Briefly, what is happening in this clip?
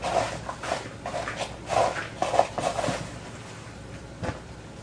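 A hand squishing and kneading moist cornbread dressing in a bowl.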